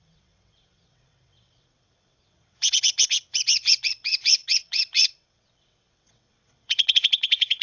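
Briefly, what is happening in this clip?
Green leafbird (cucak ijo) lure call.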